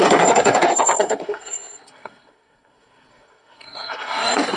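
4x4 vehicle working up a steep rocky climb, heard as a rapid train of sharp pulses. It is loudest in the first two seconds, dies away at about two and a half seconds, and builds again near the end.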